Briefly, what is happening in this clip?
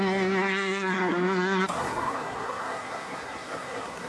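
Hillclimb race car engine running hard at high, steady revs as it goes up the course.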